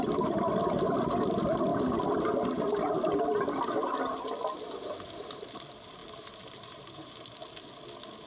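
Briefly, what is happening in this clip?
Scuba diver's exhaled bubbles from the regulator, heard underwater.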